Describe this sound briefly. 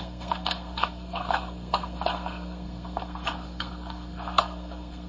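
Irregular light clicks and taps of AR-15 magazines being handled and slid into a magazine cinch's polymer separators and nylon straps.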